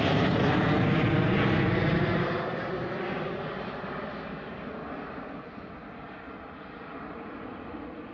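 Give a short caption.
CFM56-7B turbofan engines of a Boeing 737-800 climbing out overhead after takeoff.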